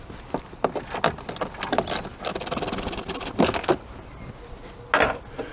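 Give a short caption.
Metal hand tools being handled: scattered clinks and knocks.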